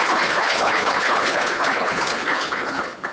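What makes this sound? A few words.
applause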